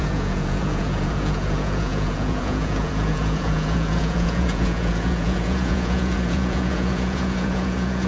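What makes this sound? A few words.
tractor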